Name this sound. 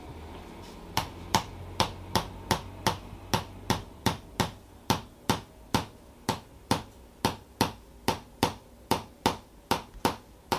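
massage hammer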